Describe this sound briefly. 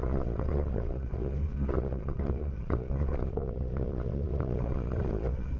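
Wind rushing over the microphone of a camera on a moving mountain bike, mixed with tyre noise on a dirt singletrack and frequent small knocks and rattles as the bike rides over bumps.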